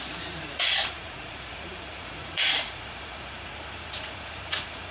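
Spatula tapping against the rim of a mixing bowl while icing is loaded into a piping bag: two sharp clicks about two seconds apart, then two fainter ticks near the end.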